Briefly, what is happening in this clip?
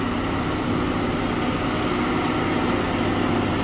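Diesel engines of heavy trucks working slowly uphill under load, a truck towing a tronton truck loaded with an excavator up a steep climb.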